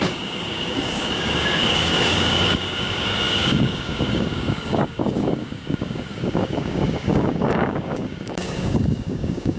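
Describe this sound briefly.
London Overground electric train running slowly past at close range, its wheels clicking over the rail joints beneath a low rumble.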